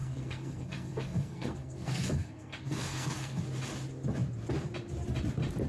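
Handling noises as a cardboard shipping box is fetched and handled: scattered knocks and clicks, with two short scraping rustles about two and three seconds in and a sharper knock near the end, over a steady low hum.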